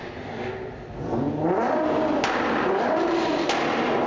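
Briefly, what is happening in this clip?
Nissan GT-R R35's twin-turbocharged V6 revved repeatedly while standing, the engine note rising and falling, with a series of sharp exhaust pops and bangs between the revs, in a tunnel.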